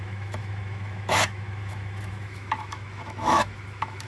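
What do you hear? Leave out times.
Metal file rasping across stainless steel guitar frets during fret dressing.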